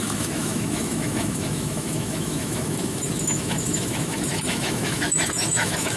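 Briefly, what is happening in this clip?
German Shepherd puppies playing.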